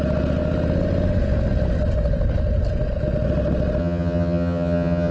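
Harley-Davidson Panhead V-twin engine running steadily under way, its pushrods freshly repaired, with a steady whine above the exhaust note.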